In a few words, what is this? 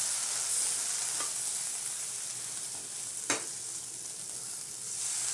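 sizzling pan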